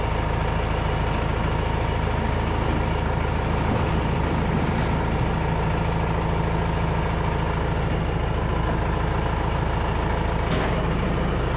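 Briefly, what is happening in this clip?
Kubota M6040 tractor's diesel engine running at a steady speed.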